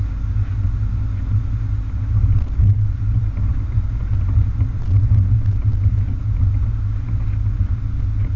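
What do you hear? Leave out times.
BMW 420 convertible driving with its top down: a steady low rumble of engine, road and wind noise that rises and falls slightly with the drive.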